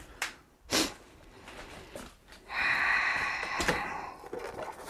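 A couple of light knocks, then about two seconds of squeaky scraping from the white foam packing rubbing against the cardboard box as it is shifted off the bandsaw.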